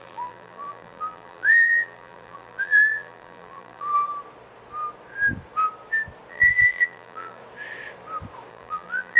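A person whistling idly: a string of short single notes that wander up and down in pitch, breaking into a quick wavering warble near the end. A few soft low thumps fall in the middle.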